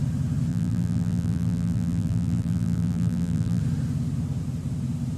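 Ford 5.4 Triton V8 engine of a 2004 F150 idling steadily with a low, even rumble.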